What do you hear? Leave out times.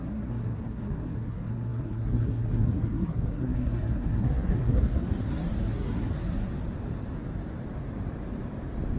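Rough sea surf breaking and churning against rocks and a concrete tetrapod breakwater, heavily buffeted by wind on the microphone.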